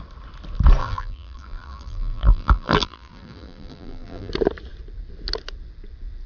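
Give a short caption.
River water heard through a submerged camera: a steady low, muffled rumble with gurgling, broken by about a dozen sharp knocks and clicks at irregular moments.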